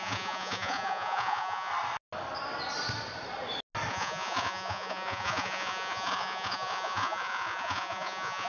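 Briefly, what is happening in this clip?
Basketball game sound in a sports hall: spectators shouting and chattering over a basketball bouncing on the court floor.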